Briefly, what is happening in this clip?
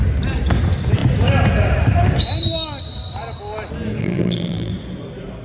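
Live basketball game sound in a gym: a ball bouncing on the hardwood court, with players and spectators calling out and talking, echoing in the hall.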